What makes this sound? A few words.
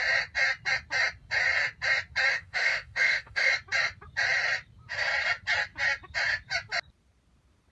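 chicken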